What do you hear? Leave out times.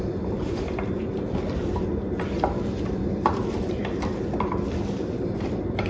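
Hands tossing oiled potato wedges, sausage slices and peppers in a glass baking dish: faint squishing and rustling, with a few light clicks against the glass, over a steady low hum.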